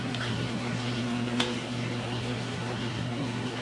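Aquarium pumps and filtration running: a steady low hum under a constant wash of trickling water, with a few faint clicks.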